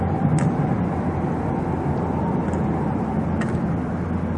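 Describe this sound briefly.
Articulated low-floor tram moving slowly through the terminus turning loop: a steady rumble of running gear.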